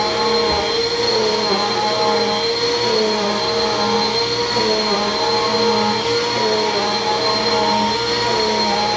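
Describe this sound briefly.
Upright vacuum cleaner running with a steady motor whine.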